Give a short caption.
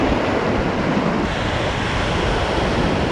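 Whitewater rapids rushing loudly around a kayak, close to a point-of-view camera's microphone, with water and air buffeting the mic. The roar shifts abruptly in tone several times.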